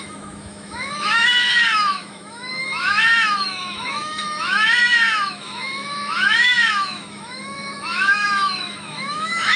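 Domestic cats yowling in a territorial standoff before a fight: long, drawn-out wails that rise and fall in pitch, about one every second and a half.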